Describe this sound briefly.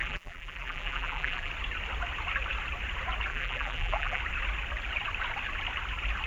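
River water flowing steadily.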